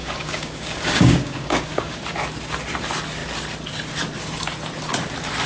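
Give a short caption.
Fresh corn husks rustling and crackling as they are peeled off ears of corn by hand.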